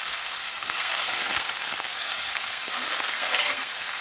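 Grated carrot, beetroot, onion and green peas frying in hot oil in a steel kadai: a steady sizzle with a few faint ticks.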